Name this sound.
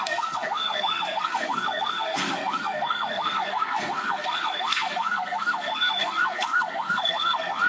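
siren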